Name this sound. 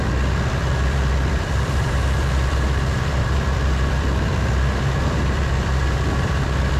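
combine harvester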